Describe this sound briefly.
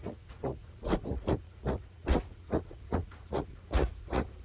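Close-miked ASMR 'tuc tuc' triggers.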